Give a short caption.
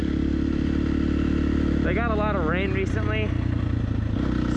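KTM dirt bike engine heard from on board while riding.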